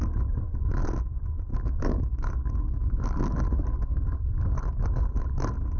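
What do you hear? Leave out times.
2011 Giant Trance X0 full-suspension mountain bike riding down a rough, rocky trail.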